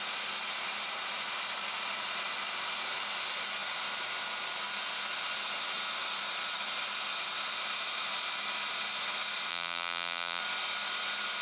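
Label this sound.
CNC router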